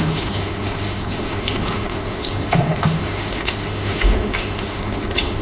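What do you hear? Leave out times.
Hot oil sizzling in a frying pan as fried kubba are lifted out with a metal slotted skimmer, with scattered small clinks and scrapes of the skimmer against the pan.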